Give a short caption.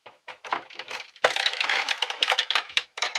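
Plastic parts of a toy pinball machine knocking and rattling as the playfield assembly is worked loose from its case by hand.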